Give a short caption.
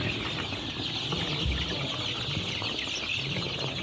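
A large flock of almost month-old Black Australorp chicks peeping all at once, a dense, unbroken high-pitched chorus.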